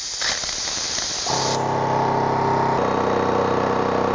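Compressed air hissing out until about one and a half seconds in. Then the Makita 40V XGT 2-gallon Quiet Series compressor kicks on at its cut-in pressure of about 105 PSI and runs with a steady low hum, shifting pitch slightly about a second later.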